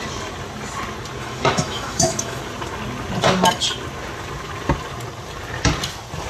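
Wooden spatulas knocking and scraping against a wok as stir-fried vegetables and beef are tossed. About seven sharp clacks come at irregular intervals, starting about one and a half seconds in.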